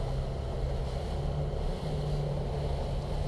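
Boat engine running steadily just above idle, its note stepping up slightly about a second in, with wind noise on the microphone.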